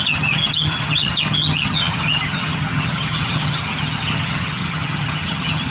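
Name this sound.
bird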